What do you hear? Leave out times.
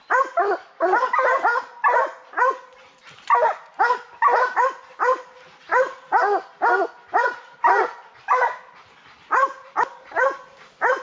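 A pack of bear hounds barking steadily up a tree, baying a treed black bear.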